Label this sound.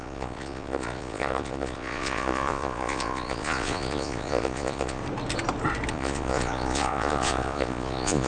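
air filter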